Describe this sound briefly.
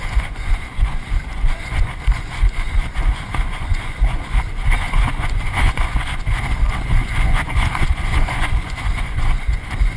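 Wind buffeting the microphone of a handheld camera carried by a running person, with irregular footfalls on a dry dirt trail and brushing against dry grass.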